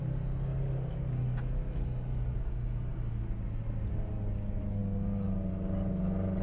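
Small 4x4 SUV's engine heard from inside the cabin, pulling under load through soft dune sand. Its revs rise about four seconds in and hold higher as it climbs the slope.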